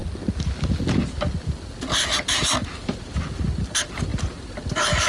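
Sharpie fine-point marker writing on paper: short, faint scratchy strokes about two seconds in and again near the end, with a few light taps between.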